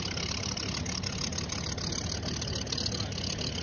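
Powerboat engine running steadily as the boat cruises slowly, with a steady hiss of wind and water over it.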